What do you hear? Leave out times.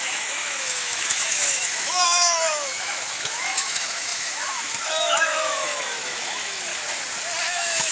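Wave-pool water sloshing and splashing.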